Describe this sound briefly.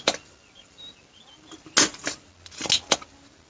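Spring-loaded desoldering pump snapping as it is fired and re-cocked, sucking solder from a circuit board's joints.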